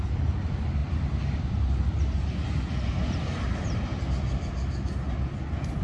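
Outdoor ambience: a steady low rumble with a few faint high chirps over it.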